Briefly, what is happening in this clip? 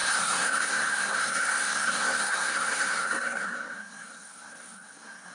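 Steady noise of a car driving, heard from inside: engine and road noise with a low hum.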